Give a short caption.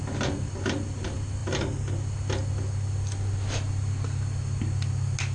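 A marker tip ticking over the holes of a sheet of hex-pattern grille mesh as a cutting line is drawn across it.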